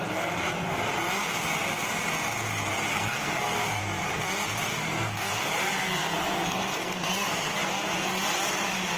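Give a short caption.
Race car engines running hard on a circuit.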